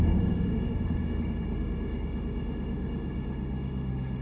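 Car engine running steadily, slowly easing off in level, then a cat meows loudly near the end.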